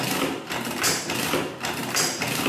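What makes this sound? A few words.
adding machine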